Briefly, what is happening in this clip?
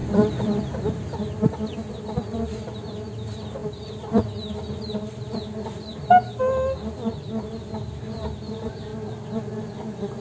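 Tetragonula biroi stingless bees buzzing steadily around their wooden hive box.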